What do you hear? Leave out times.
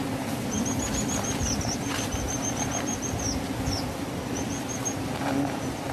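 Wasps buzzing steadily around a dug-open ground nest.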